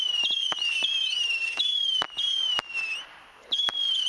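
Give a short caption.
Brothers Pyrotechnics Meteor Blitz missile cake firing a rapid stream of whistling missiles: a continuous warbling shriek that glides down and up over and over.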